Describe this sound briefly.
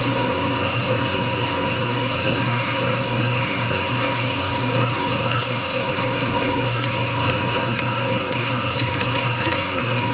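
Steady electrical hum with a constant low drone and a higher steady tone, unchanging throughout.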